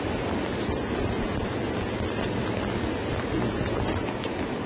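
Steady rushing water noise, broken by scattered sharp ticks a few times a second.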